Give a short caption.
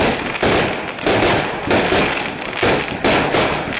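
Celtic Fireworks Blitzkreig, a fanned single-ignition rocket barrage, firing continuously.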